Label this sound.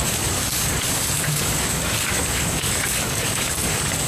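fruit shells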